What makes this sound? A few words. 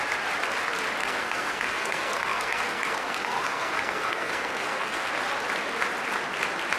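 applause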